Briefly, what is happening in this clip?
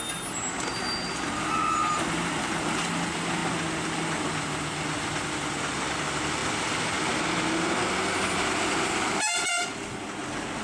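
Loaded trucks' diesel engines running under load through a hairpin bend.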